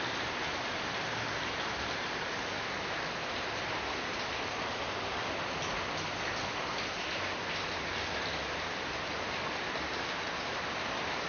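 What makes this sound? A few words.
noise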